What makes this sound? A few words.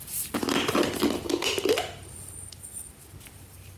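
plastic bottle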